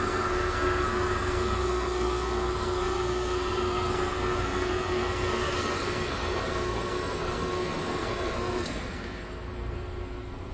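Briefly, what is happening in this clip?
Monarch Model K engine lathe running.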